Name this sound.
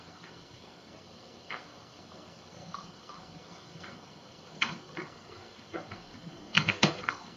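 mouse clicks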